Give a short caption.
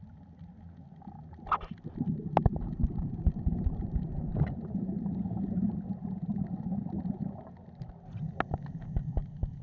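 Scuba diver's regulator breathing heard underwater.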